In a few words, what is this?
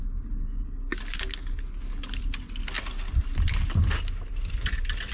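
wire handling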